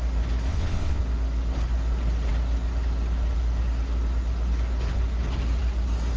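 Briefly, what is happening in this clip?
Autosan Sancity M12LF city bus under way, heard from inside near the driver: a steady low engine and drivetrain rumble with road noise from the wet road.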